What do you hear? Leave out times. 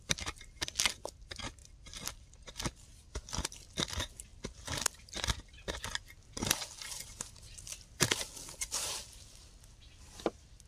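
Digging for wild yam tubers.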